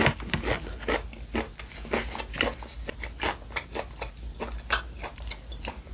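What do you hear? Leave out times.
Close-miked mouth sounds of eating: wet chewing of crunchy vegetable gimbap and cup-noodle glass noodles, with many small clicks.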